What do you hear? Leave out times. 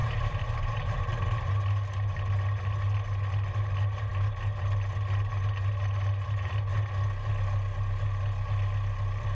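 Camaro's engine running at low revs, heard from inside the cabin as the car rolls slowly.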